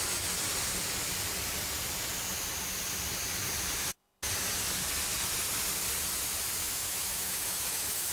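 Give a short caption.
Compressed-air spray gun hissing steadily as it sprays a coating onto a condenser coil's fins.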